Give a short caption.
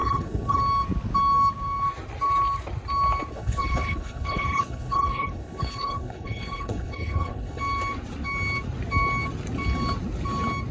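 A truck's reversing alarm beeping steadily and evenly, one repeated tone, over the low running of its engine as it backs a boat trailer down a launch ramp into the water.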